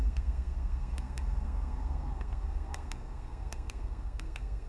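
Keypad buttons of a ZTE feature phone clicking as they are pressed to step through menus: about ten short, sharp clicks, mostly in close pairs, over a low steady hum.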